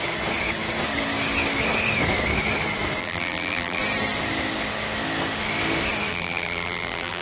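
Motorcycle riding along a road, heard from on the bike: steady rush of wind and road noise with a low engine hum, and a high, wavering whine over it.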